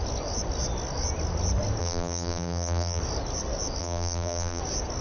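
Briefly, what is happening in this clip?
Insects chirring in the dune scrub, a high, steady trill made of quick even pulses that never stops, over a low, uneven rumble.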